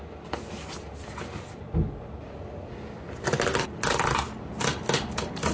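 Cardboard packaging being handled and slid open by hand: a soft knock about two seconds in, then several short bursts of paperboard scraping and rustling, loudest a little past the middle.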